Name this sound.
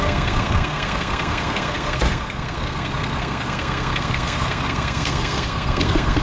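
tractor engine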